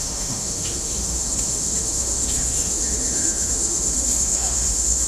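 Insects chirring outdoors: a continuous high-pitched buzz with a fast, even pulse, growing a little louder toward the end.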